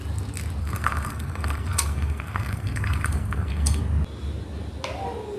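Hot milk tea poured from a pan through a metal mesh tea strainer into a mug: liquid splashing and trickling with small clicks, over a low rumble that stops about four seconds in. A short falling tone follows near the end.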